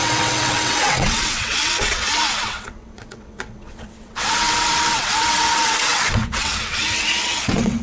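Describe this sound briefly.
Worx 4V cordless screwdriver driving the battery-cover screws of a Roomba. It runs in about ten short bursts, each a steady whine that rises as the motor spins up and drops as it stops.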